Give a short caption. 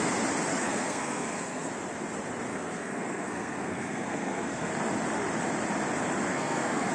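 Storm surf on the sea.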